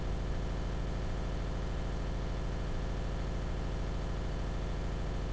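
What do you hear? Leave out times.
Rescue helicopter's engines and rotor running steadily, heard from inside the cabin at the open door.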